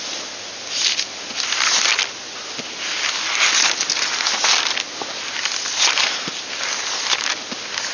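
Bible pages being turned: a series of faint, irregular paper rustles and flicks, about one every second, as the book is leafed through to find a passage.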